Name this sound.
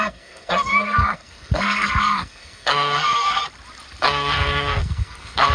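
goose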